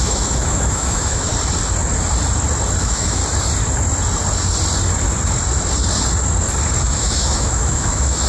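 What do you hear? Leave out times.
Insects calling in a chorus.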